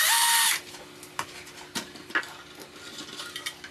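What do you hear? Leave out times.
Cordless drill/driver backing out the screws that hold the amplifier plate into the subwoofer's rear panel.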